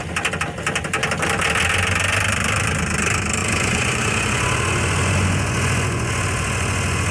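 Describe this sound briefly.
Six-cylinder diesel engine of an old wheel loader running just after start-up.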